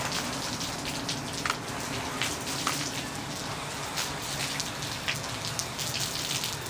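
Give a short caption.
Water spraying from a hose-fed Unger brush head on an extension pole onto a fabric awning, a steady hiss with frequent short splashes and patters as the water rinses the cleaner off the awning.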